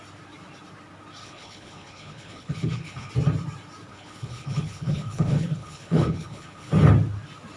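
A whiteboard being wiped clean by hand: a run of short rubbing strokes that begins about two and a half seconds in, after a quiet stretch, the last a half, about six and a half seconds in, the loudest.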